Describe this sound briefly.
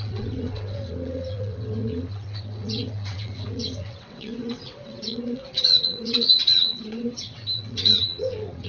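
A chorus of Barbary doves (burung puter) cooing in a steady rhythmic pulse, with small birds chirping in quick high notes over them.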